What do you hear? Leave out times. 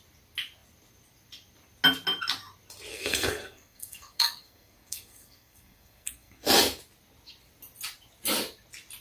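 Metal spoons and chopsticks tapping and clinking against soup bowls during a meal, in scattered light clicks.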